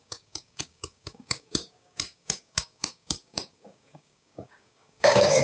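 Cornstarch being sifted through a stainless-steel fine-mesh sieve over a steel mixing bowl: the sieve is tapped in a steady rhythm, about four light metallic ticks a second, for about four seconds. After a few scattered ticks comes one louder, longer clatter about five seconds in.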